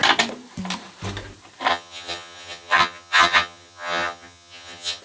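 Steel ring spanner clicking and scraping on the housing bolts of an electric pool pump as the bolts are worked loose: a string of short, sharp clicks and knocks.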